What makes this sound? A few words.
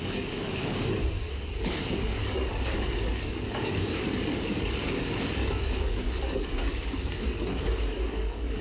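train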